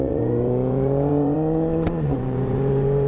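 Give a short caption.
Suzuki Hayabusa's inline-four engine accelerating through the gears.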